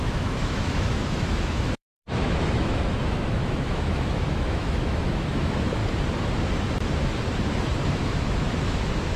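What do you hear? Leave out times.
Mountain river rapids: a steady rush of whitewater pouring over boulders.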